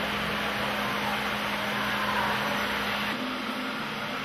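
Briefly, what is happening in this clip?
Steady hum and hiss of a model train exhibition hall, with a model freight train running along the layout track.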